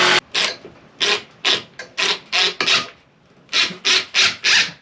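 Rhythmic scraping strokes, about two to three a second, with a short pause about three seconds in.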